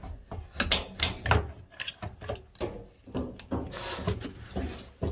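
New plastic drain pump assembly being handled and worked into place in a washing machine's base: a run of irregular clicks and knocks of plastic against the metal frame, with a short rubbing scrape about four seconds in.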